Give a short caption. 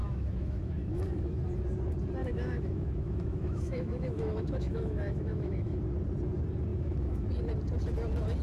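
Jet airliner landing, heard from a cabin seat by the wing: a loud, steady rumble of engines and runway noise.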